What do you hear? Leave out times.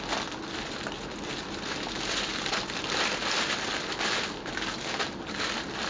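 Clear plastic bag crinkling and rustling as it is handled and pulled off a cap.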